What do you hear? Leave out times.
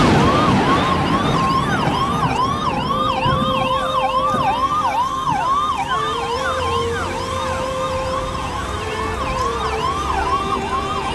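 Ambulance siren in a fast yelp.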